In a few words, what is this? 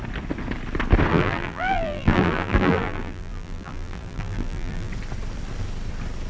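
gunshot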